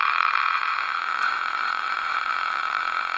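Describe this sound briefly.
Electric core drill running steadily as its core bit bores through a brick foundation wall.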